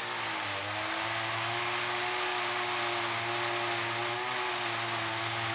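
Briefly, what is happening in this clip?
Powered pole saw cutting a tree branch: a steady motor whine with a bright hiss, dipping slightly in pitch just after it starts.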